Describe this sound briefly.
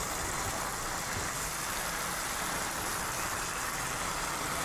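Marinated chicken pieces sizzling as they fry in a nonstick pan, with a silicone spatula stirring, while the marinade's liquid cooks off.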